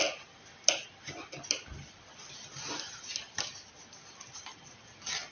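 Yu-Gi-Oh trading cards being handled on a playmat: a scatter of faint, irregular clicks and taps as cards are picked up, moved and held in hand.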